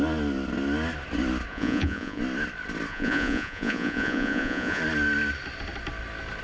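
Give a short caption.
Dirt bike engine revving up and down again and again as the throttle is opened and closed.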